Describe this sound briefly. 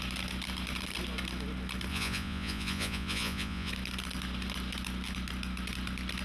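Ground fountain firework spraying sparks and crackling stars.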